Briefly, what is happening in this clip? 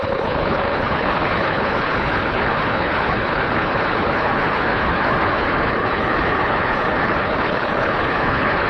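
ImmersionRC Vortex 285 FPV racing quadcopter in flight on a 4S battery, heard on board.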